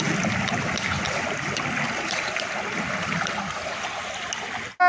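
Shallow stream water running over stones, a steady rushing with scattered small splashing ticks. Near the end it cuts off abruptly and a loud, drawn-out human voice begins.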